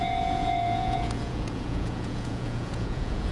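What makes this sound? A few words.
crossing bell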